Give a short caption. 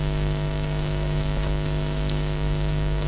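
Steady electrical hum with a constant hiss: the background noise of the narration microphone between spoken lines.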